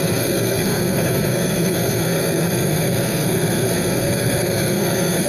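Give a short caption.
Steady rushing noise of wind and sea water with a low engine hum underneath, unchanging throughout.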